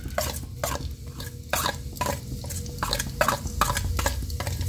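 Cumin seeds crackling in hot oil in a kadhai: sharp, irregular pops a few times a second over a low steady hum. This is the stage of tempering where the seeds begin to splutter before the onion goes in.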